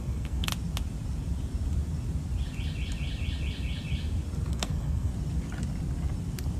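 Outdoor background with a steady low rumble and a few isolated sharp clicks; about two and a half seconds in, a bird gives a quick trill of about eight short high chirps lasting under two seconds.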